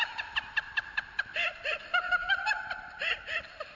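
High-pitched laughter in a quick string of short bursts, several a second, which keeps going without a break.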